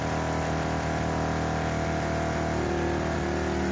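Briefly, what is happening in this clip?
Modified lawn tractor engine in a tug-of-war pull.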